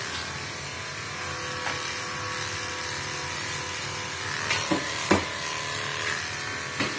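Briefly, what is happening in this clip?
Steady whir of an electric grooming motor running.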